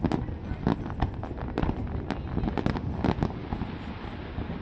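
Aerial fireworks display: an irregular, rapid run of shell bursts, several a second, over a continuous low rumble from the barrage.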